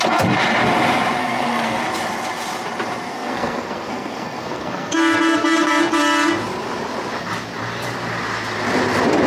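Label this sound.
truck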